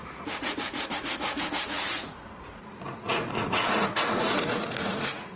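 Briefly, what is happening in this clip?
Hand scraper with a triangular blade scraping old finish off wood veneer.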